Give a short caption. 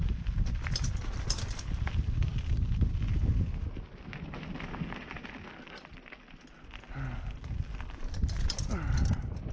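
Mountain bike riding down a dirt singletrack, with wind buffeting the camera microphone in heavy gusts and sharp clicks and rattles from the bike over bumps and tyres on the trail.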